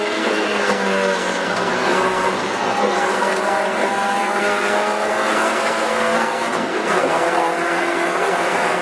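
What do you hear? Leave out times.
Spec Miata's four-cylinder racing engine running hard, heard from inside the cockpit.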